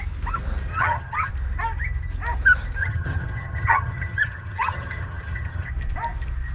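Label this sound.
dog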